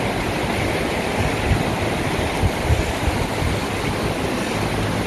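Steady rush of a shallow, rocky river flowing below, with a few low bumps of wind on the microphone a couple of seconds in.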